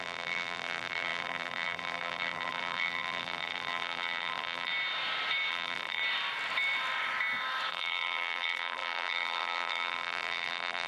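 Bell sound played by an HO-scale model diesel locomotive's sound decoder, ringing over and over about twice a second. Under it runs the steady rolling noise of the model train on its track.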